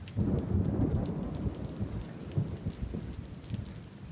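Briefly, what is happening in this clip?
Heavy monsoon downpour hissing steadily on pavement, cars and foliage, dense with droplet patter.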